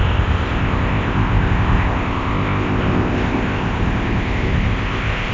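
Steady roar-free hum of dense city road traffic, cars and motorbikes on the multi-lane avenue beneath the footbridge, with no single vehicle standing out.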